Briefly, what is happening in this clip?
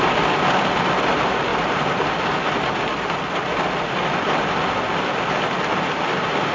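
Steady heavy rain drumming on a car's roof and windshield, heard from inside the car.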